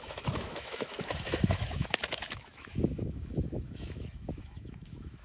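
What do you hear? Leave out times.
A black Labrador playing at the water's edge: irregular splashing and rustling movement.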